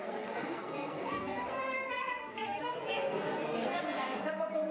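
Several women and young children chattering at once, overlapping voices with some high children's calls, in a room with some echo.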